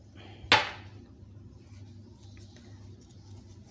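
A single sharp knock on the mixing bowl under a second in, as semolina is added to the batter; the rest is quiet with a faint steady low hum.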